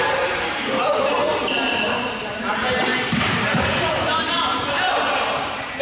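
Many young people's voices and shouts echoing in a large sports hall, with rubber balls thudding on the hard floor now and then.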